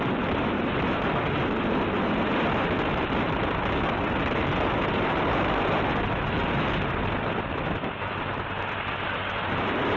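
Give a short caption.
Wind rushing over the microphone of a camera carried on a moving motorcycle, with the motorcycle's engine running underneath. The sound is steady and heavy.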